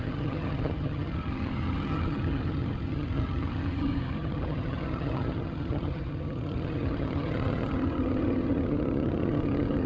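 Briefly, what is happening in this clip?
Off-road vehicle engine running steadily while driving.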